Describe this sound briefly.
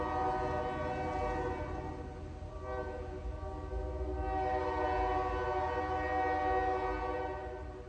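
Locomotive air horn sounding three long blasts.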